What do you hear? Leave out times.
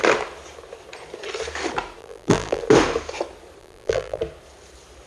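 Handling of a plastic Einhell 18 V power-tool battery pack and its cardboard box: a string of knocks and clicks with rustling between them.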